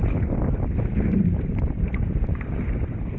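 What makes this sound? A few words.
wind and waves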